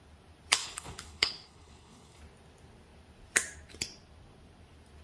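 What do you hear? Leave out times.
Sharp clicks and taps of plastic cosmetic tubes and caps being handled, a dozen or so at irregular intervals, over a low steady hum.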